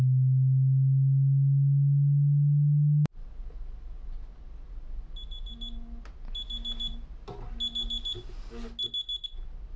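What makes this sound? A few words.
phone alarm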